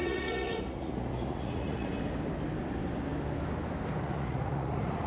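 A vehicle horn honks once for about a second, over the steady noise of street traffic. The engine of a large truck passing close grows louder toward the end.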